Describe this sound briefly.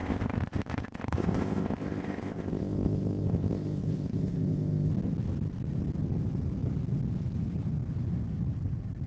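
Yamaha two-stroke outboard motor running steadily with the boat under way, mixed with wind and water noise.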